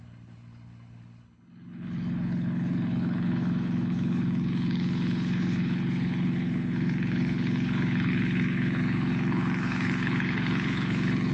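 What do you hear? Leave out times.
Agricultural crop-duster's piston engine and propeller running at full power for takeoff, a loud steady drone.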